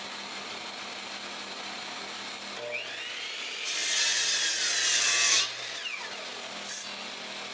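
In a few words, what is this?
miter saw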